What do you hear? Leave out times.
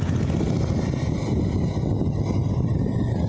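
Steady engine and road noise from riding a motorbike through light traffic, a continuous rumble with no sharp events.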